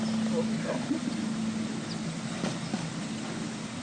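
Near quiet over a faint steady hum, with a few faint knocks as a rider dismounts from a standing horse: saddle and tack being handled.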